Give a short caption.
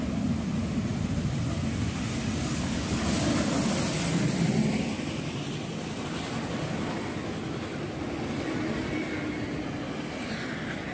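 Narrow-gauge railway coaches rolling past.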